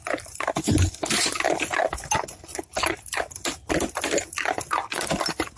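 A dog biting and crunching icicles: an irregular run of sharp crunches and clicks, in quick clusters.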